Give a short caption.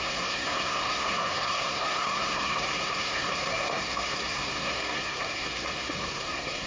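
Battered cod deep-frying in hot oil: a steady sizzle and bubbling.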